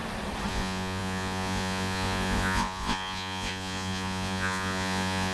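Tennis match broadcast audio: a steady hum of static and stadium crowd noise, with a few sharp racket strikes on the ball, one just after the start and two more about two seconds in.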